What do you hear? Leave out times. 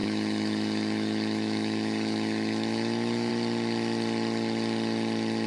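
Portable fire pump's engine running hard at high revs, driving water out to the attack hoses.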